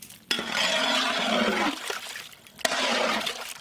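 Ladle stirring chicken curry gravy in a large pot: wet sloshing of liquid and meat, in two spells, the first longer.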